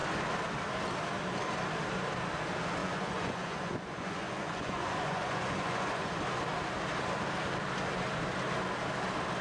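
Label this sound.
boat engine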